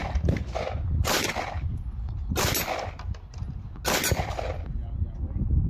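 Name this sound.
handgun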